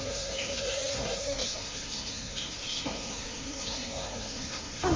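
Onions sizzling and crackling in hot oil in a kadai. There is a single sharp knock about five seconds in.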